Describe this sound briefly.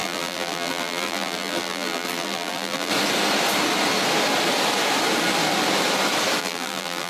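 Biesse Rover B CNC router running.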